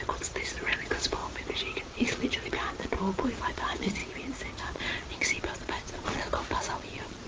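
A young woman whispering faintly.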